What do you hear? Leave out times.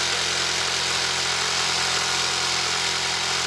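Electric jigsaw mounted upside down under a table, running steadily as its blade saws through a piece of brass pushed into it.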